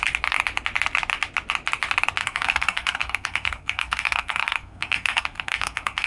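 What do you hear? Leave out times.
Fast typing on a Monsgeek M3 TKL mechanical keyboard with lubed Akko Crystal Silver linear switches, PE foam, tape mod and lubed stabilizers, giving a full sound rather than a hollow one.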